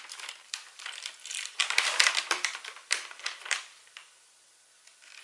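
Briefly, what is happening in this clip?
Crinkling plastic and foil packaging as an MRE food pouch is slid into the flameless ration heater's plastic bag and the bag is stood upright.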